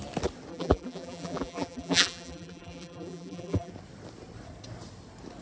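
A pet rabbit's paws giving a few scattered soft taps and scuffs on a hard floor as it moves about, with one brief rustling hiss about one and a half seconds in.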